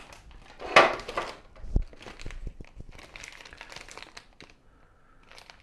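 Clear plastic parts bags crinkling and rustling as they are handled, loudest about half a second in, with a single sharp thump about one and a half seconds in and quieter rustling after.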